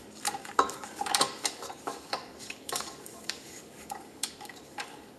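A spatula scraping the inside of a stainless steel stand-mixer bowl with the mixer switched off: irregular light scrapes and clicks against the metal.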